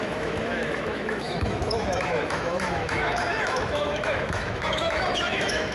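Gym crowd chatter with a basketball bouncing on a hardwood court; one loud thump just under one and a half seconds in.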